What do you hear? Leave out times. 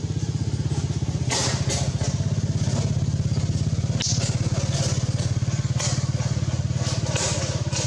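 A steady low motor drone, like a small engine idling.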